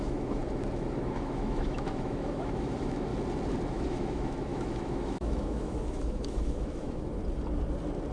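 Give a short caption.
Car driving on a snow-covered road, heard from inside the cabin: a steady low engine and road rumble.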